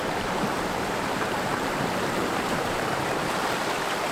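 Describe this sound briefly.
Mountain torrent rushing over rocks, a steady rush of water.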